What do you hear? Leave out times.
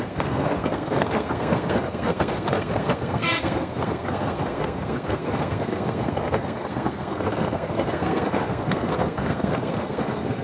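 Steady rush of wind and road noise at the window of a bus moving at speed.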